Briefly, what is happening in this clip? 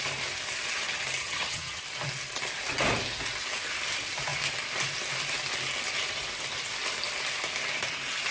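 Chicken wings in oyster sauce sizzling in a nonstick pan on a gas burner, being stirred and turned with a spatula.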